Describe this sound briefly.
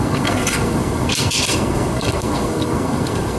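A hand bit driver with a Phillips bit turning small screws, its ratchet clicking in quick runs of fine, even clicks, three main runs with pauses between.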